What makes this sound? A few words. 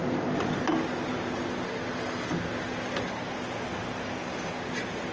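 turbocharger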